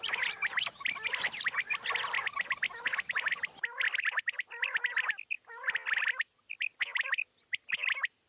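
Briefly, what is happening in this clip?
Common quail calling in rapid, dense runs of chattering notes, broken by short pauses in the latter part.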